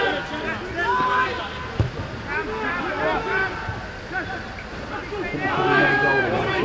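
Players' shouts and calls carrying across an outdoor football pitch during play. They are distant, with no clear words, and come thickest near the start and again toward the end.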